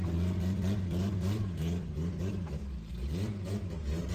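Old VW Passat's engine running under light throttle as it is driven up a ramp onto a car trailer, the revs rising and falling over and over.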